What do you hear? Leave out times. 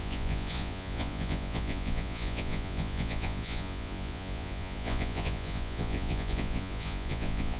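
Typing on a computer keyboard: faint, irregular key clicks, some louder than others, as a line of text is typed.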